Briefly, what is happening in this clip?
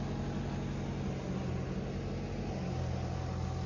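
A motor vehicle's engine running steadily.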